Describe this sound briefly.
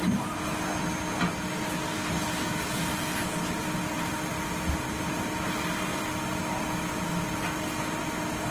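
A 2007 DMG Gildemeister Twin 65 CNC lathe running, a steady mechanical hum made of several held tones. Several short sharp clicks and knocks come at uneven intervals.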